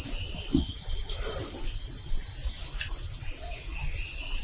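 Steady high-pitched insect chirring in forest, with a single brief thump about two seconds in.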